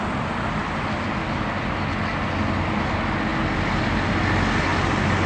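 Outdoor ambience: a steady low engine-like hum over a wash of traffic noise, growing a little louder about halfway through.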